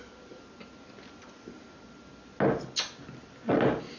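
A glass beer glass set down on a wooden tabletop: two sharp knocks about two and a half and three seconds in. A louder, slightly longer sound follows near the end.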